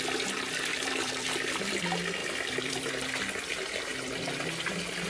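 Water pouring steadily from a jar spout onto a broken pot and splashing down into a large clay vat: a continuous splashing trickle from a small garden water feature.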